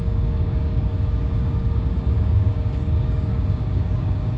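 Cabin noise of an Embraer E175 regional jet taxiing after landing: a steady low rumble from the idling CF34 turbofans and rolling gear, with two steady hums above it.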